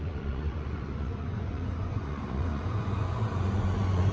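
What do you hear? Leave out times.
Low rumble of street traffic.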